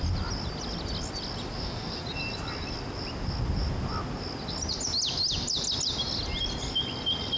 Chino Hills State Park, CA - Daily Peace Walk
18 April 2022, 14:00